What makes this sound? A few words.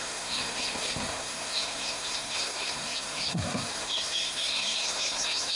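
bird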